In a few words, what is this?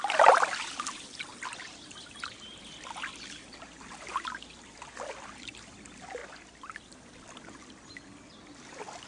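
water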